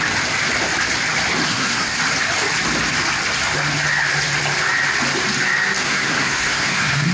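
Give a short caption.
Garden fountain running: thin water jets and dome-shaped bell nozzles splashing steadily into a tiled pool.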